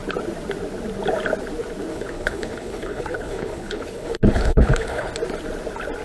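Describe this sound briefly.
Underwater ambience.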